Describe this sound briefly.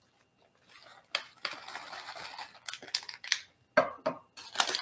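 Plastic bag of shredded cheese crinkling and rustling as it is tipped and shaken into a glass measuring cup.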